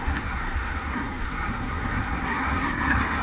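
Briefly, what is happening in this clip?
Wind rushing over an action camera's microphone on a moving bicycle, a steady rumble with a hiss of the ride on top.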